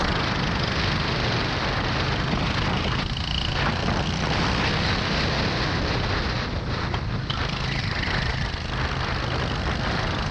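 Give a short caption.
Racing go-kart's engine running hard at speed, heard from a camera mounted on the kart, a steady loud drone mixed with rushing noise.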